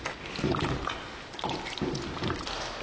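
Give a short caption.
A ladle stirring thick rice porridge in a ceramic pot.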